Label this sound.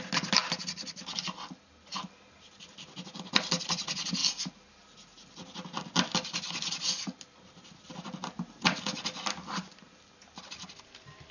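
knife cutting fish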